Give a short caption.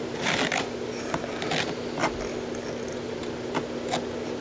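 A plastic card scraping and tapping on cardboard as powder is chopped into lines: scattered short, faint scrapes and clicks, over a steady low hum.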